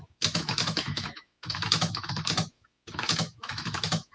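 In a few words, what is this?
computer keyboard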